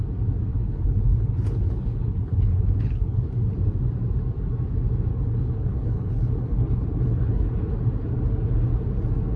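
Steady road and tyre noise with a low rumble, heard inside the cabin of a Tesla Model S electric car cruising on a highway.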